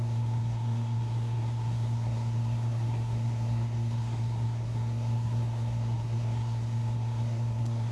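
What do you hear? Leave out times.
Piper Saratoga's six-cylinder Lycoming engine and propeller running steadily in flight: a loud, even, deep drone that does not change.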